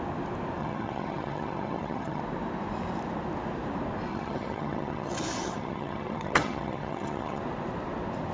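Steady outdoor background rumble, like distant city traffic. A brief hiss comes about five seconds in, and a single sharp tap follows a second later.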